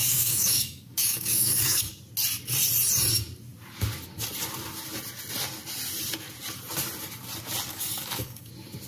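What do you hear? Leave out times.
Pocket-knife blade drawn over an oiled Norton India Fine aluminium-oxide stone in light finishing passes after the edge has been set.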